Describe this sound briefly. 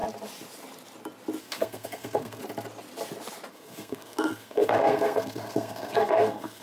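Dishes clattering and a glass bowl clinking a few times.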